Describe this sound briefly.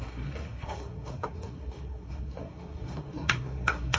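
Water poured from a kettle into a small glass.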